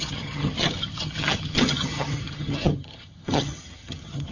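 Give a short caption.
Ontario SP-53 bolo knife (5160 carbon steel) hacking repeatedly into a car's shattered windshield.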